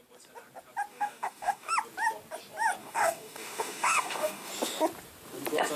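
Very young Polish Lowland Sheepdog puppy, 17 days old, giving a rapid series of short high whimpering squeaks, each rising and falling in pitch, two or three a second. A sharp knock sounds just before the end, the loudest moment.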